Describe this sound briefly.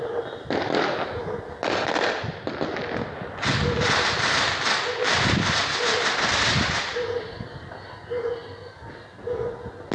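Fireworks going off across the city.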